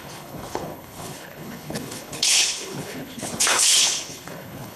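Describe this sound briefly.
Longsword sparring: feet shuffling and stepping on a wooden floor, with scattered knocks.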